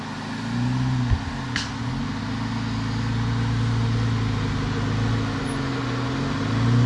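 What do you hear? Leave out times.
Jeep Wrangler engine pulling at low revs as it crawls over ruts and a log.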